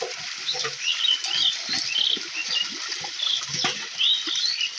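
Small birds chirping in short, repeated squeaky calls, over scattered splashing and sloshing of water.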